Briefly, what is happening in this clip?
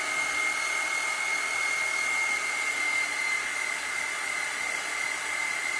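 Small electric feed pellet mill running steadily, its motor giving a high, constant whine as damp corn-and-wheat mash is pushed through it.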